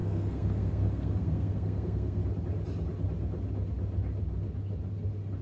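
Front-loading washing machine in its wash cycle: the drum turning with water and laundry inside, a steady low hum and rumble from the motor and drum with water swishing against the door glass.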